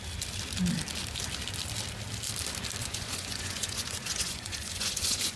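Translucent plastic wrapping crinkling and crackling as a micro USB charging cable is unwrapped from it by hand. There are many small crackles, with a louder rustle about four and a half seconds in.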